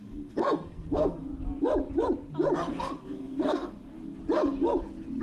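Dog barking repeatedly, about two barks a second in short runs, with a brief pause midway.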